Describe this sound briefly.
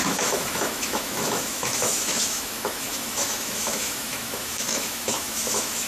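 Stiletto heels of black pumps clicking and scuffing on a tile floor: faint, irregular taps as the feet shift and step.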